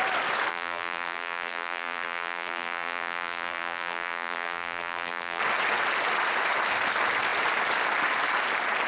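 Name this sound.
applause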